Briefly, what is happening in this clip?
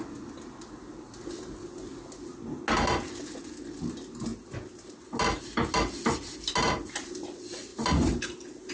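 Kitchen utensils knocking and clattering against a non-stick frying pan and the worktop while a chapati is cooked and turned.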